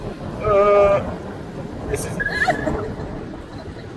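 A wicker toboggan's wooden runners scraping steadily down a tarmac road, with one drawn-out, wavering vocal cry about a second in and a shorter cry about halfway through.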